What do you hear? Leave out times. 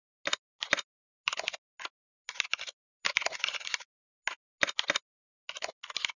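Typing on a computer keyboard: irregular bursts of quick keystroke clicks separated by short pauses.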